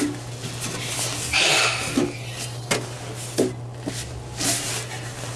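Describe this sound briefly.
Soft breaths and faint rustling and clicking as a large brass horn is handled.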